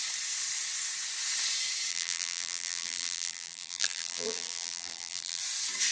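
Beef pot roast searing in hot oil in a skillet, a steady sizzle. A sharp clack about three and a half seconds in, with a few smaller knocks after it, as the roast is lifted and turned with metal tongs.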